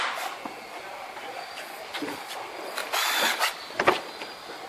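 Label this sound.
cordless drill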